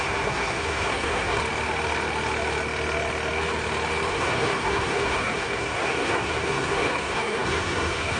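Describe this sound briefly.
Small engine of a power weeder running steadily.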